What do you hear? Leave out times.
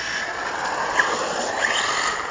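Electric motor of a radio-controlled truck whining up and down in pitch as it is throttled around, with a hiss of tyres on wet asphalt.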